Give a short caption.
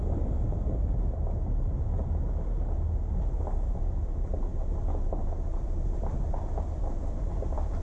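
Steady low rumble of a car driving along: engine and road noise with no breaks or distinct events.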